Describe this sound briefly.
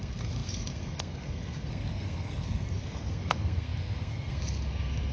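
A long-haired dachshund chewing a treat and nosing in dry pine straw: irregular faint clicks and crackles over a low steady rumble. There are a few faint bird chirps.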